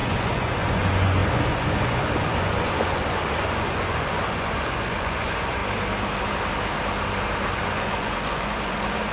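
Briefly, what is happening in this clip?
Large truck-mounted crane's diesel engine running steadily under a constant hiss.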